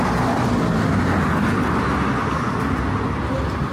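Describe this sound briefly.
Street traffic.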